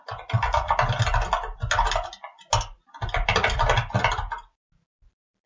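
Mechanical keyboard being typed on fast: a rapid run of key clicks, a short pause with a single keystroke about two and a half seconds in, then a second fast burst that stops about four and a half seconds in.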